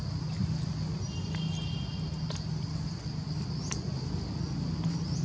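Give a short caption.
A steady low engine-like hum runs through.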